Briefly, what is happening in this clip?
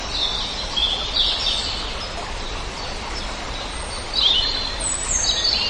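Birds chirping.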